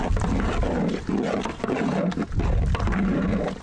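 Rice grains poured into a large pot of hot water, splashing with a steady hiss, over a loud low rumble that swells and dips.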